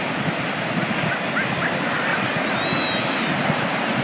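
Ocean surf breaking and washing up the beach: a steady rush of noise. A few faint high calls sound far off about a second and a half and three seconds in.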